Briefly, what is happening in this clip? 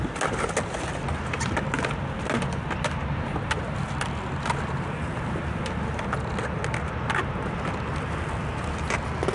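Skateboard clacks on concrete: sharp pops and board impacts from trick attempts.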